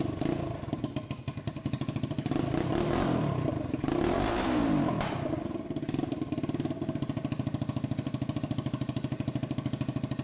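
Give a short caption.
A 150cc single-cylinder motorcycle engine in a shifter kart is running on the stand, idling unevenly with sharp pops.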